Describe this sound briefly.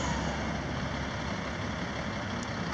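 2001 Sterling LT7500 dump truck's Caterpillar 3126 inline-six turbo diesel running steadily, with several short hisses of air from its air system.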